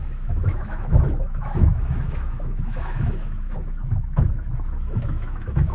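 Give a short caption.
Small fishing boat's outboard motor running steadily under way, with the hull thudding and slapping over the chop at irregular intervals and water splashing.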